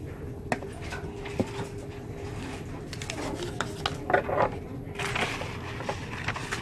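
Small handling noises of a hospital meal tray: plastic cups, a pudding cup and a paper tray ticket clicking, tapping and rustling. The loudest bunch comes about four to five seconds in. A faint steady hum runs underneath.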